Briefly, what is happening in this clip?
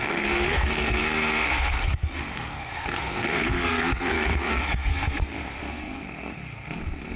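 Motocross bike engine revving up and falling off over and over as it is ridden hard around a race track, with wind rushing over the on-board camera microphone.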